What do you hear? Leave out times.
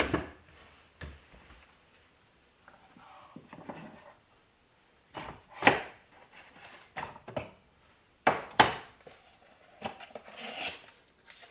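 Wooden boards, lids and glass kitchenware being set down and moved about on cabinet shelves.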